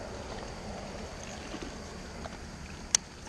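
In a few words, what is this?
water splashing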